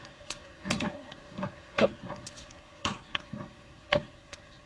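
Hand forging: a hammer striking a red-hot iron blade on a stone anvil. There are heavy blows at a steady pace of about one a second, with lighter taps in between.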